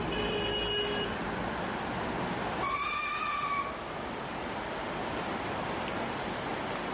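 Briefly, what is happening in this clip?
Steady rush of white-water rapids around an inflatable raft.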